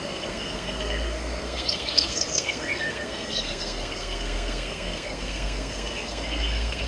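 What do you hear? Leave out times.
Several wild birds calling at dawn.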